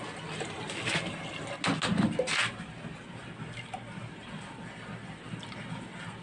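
Cooking clatter at an aluminium pressure cooker: liquid poured in from a steel pot, then a steel spoon clinking against the cooker as spices are added to the dal. The loudest is a quick cluster of clinks about one and a half seconds in.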